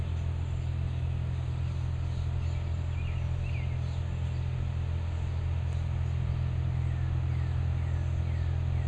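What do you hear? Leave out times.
Steady low engine drone from distant tree-shredding equipment running without a break.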